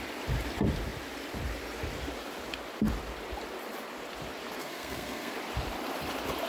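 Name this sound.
footsteps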